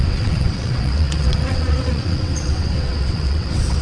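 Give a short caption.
Insects droning steadily on one high pitch, with faint short high chirps now and then and a low rumble underneath.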